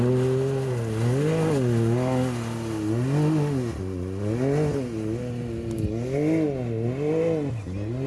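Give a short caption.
Can-Am Maverick X3's turbocharged three-cylinder engine revving up and down repeatedly.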